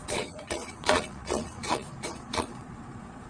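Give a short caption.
A spatula stirring black chickpeas through hot salt in a pan as they dry-roast.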